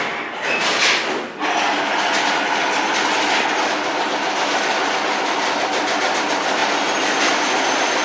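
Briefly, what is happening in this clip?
Fully automatic chain link fence machine running as it weaves single PVC-coated wire into mesh: a loud, dense, continuous mechanical clatter that briefly drops away a few times.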